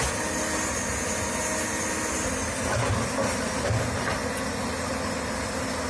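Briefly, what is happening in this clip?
Komatsu crawler excavator's diesel engine running steadily, with scattered clanks and knocks from the machine as it works.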